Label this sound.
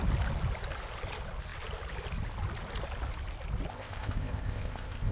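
wind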